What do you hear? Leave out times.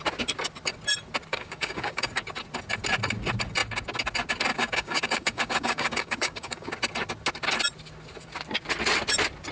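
Repeated sharp metallic knocks and taps with some scraping, from a hammer striking a car's front hub and lower ball joint to separate them.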